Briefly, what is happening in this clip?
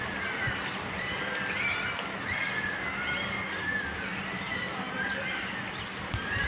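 Newborn puppies whimpering faintly: many short, high cries that rise and fall in pitch, one after another, the cries of cold, wet pups. A steady low hum runs underneath.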